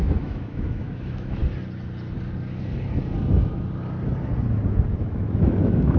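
Wind buffeting the microphone, with a steady low engine drone underneath through the middle.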